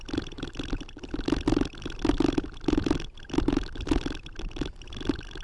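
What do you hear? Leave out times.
Irregular knocking and rumbling of a handlebar-stem-mounted camera shaking as the bicycle rolls over a rough, wet dirt track.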